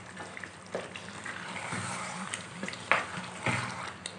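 Potato and aubergine curry simmering gently in an aluminium pot, with a few light clicks and knocks from a wooden spoon stirring it in the second half.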